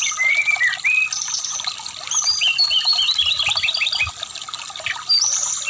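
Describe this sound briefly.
Brown-chested jungle flycatcher singing a fast, varied run of short whistles and chirps over a steadily trickling stream.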